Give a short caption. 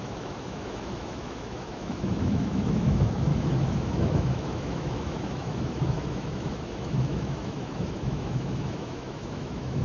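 Thunderstorm: rain falling steadily.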